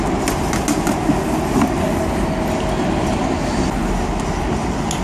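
Steady background noise with several light clicks and taps in the first two seconds and one more near the end, as fingers handle the amplified speaker's control panel.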